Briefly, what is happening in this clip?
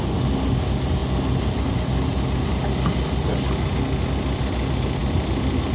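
Volvo 780 semi truck's diesel engine idling steadily, left running to keep air pressure in the suspension, with a thin steady high whine over it.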